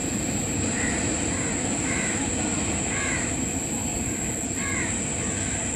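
A bird giving several short calls over a steady low rumble.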